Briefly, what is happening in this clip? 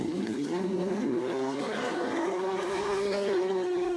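Ford Cosworth DFL 90° V8 of a Tiga GC289 Group C race car running at a high, slightly unsteady idle with small blips.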